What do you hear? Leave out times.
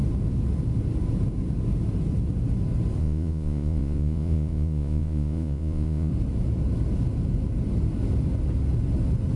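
Cabin noise inside a Boeing 737-700 in its climb: its CFM56 engines and the airflow make a steady, mostly low-pitched rush, with a faint steady hum on top.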